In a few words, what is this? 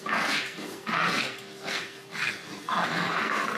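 dog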